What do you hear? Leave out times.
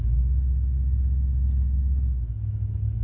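Corvette Stingray's 468 cubic-inch big-block V8 running steadily as the car is driven.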